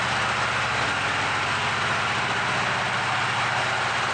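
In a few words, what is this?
motorcycle engine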